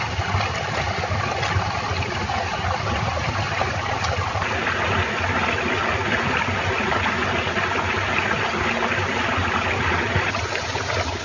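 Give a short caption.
Steady running water of a stream.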